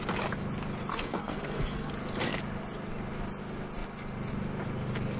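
A steady low engine hum runs throughout, with a few short knocks and scrapes as bass are handled in a tub of water.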